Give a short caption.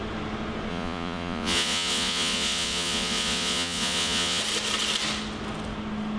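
Hobart wire-feed (MIG) welder arc crackling and buzzing in long passes as steel patch plates are welded onto a mower deck, with a steady buzz running underneath.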